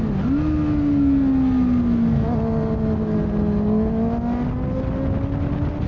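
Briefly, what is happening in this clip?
Onboard sound of an F2 racing sidecar's engine at race pace. The revs climb and fall through the gears.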